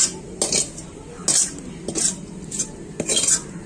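Metal spatula scraping cooked green beans and potato out of a steel wok into a stainless steel bowl: an irregular series of about seven sharp scrapes and clinks of metal on metal.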